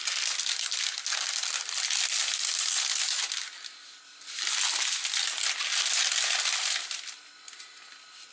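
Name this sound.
plastic packaging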